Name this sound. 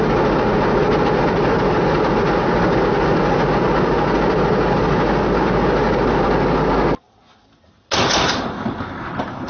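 gunfire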